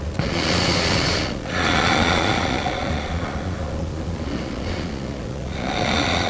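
A woman's deep, slow breathing picked up close on a clip-on wireless microphone: two long breaths one straight after the other, then another about five and a half seconds in. A small click comes just before the first breath.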